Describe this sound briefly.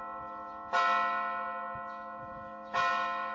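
Church bell tolling.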